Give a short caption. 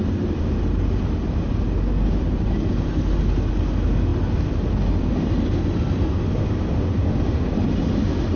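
TGV high-speed trainset passing close along a station platform.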